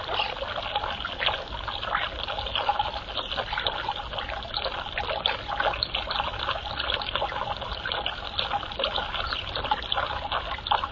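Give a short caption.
Water trickling and splashing: a continuous patter of small drips and splashes.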